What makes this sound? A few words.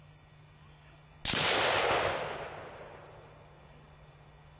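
bang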